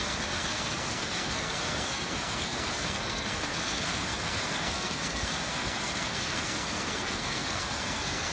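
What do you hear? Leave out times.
Steady rushing of a large waterfall, heavy white water pouring over a rocky ledge.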